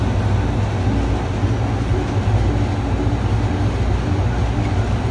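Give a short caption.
Steady low mechanical hum and rumble that does not change.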